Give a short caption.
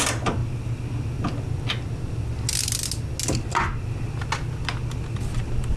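Metal clicking and ratcheting as fender bolts are fitted and tightened.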